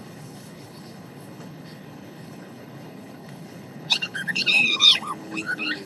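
A child's high-pitched squeals and shrieks in play, starting about three and a half seconds in and loudest a second later, over a steady low background rumble.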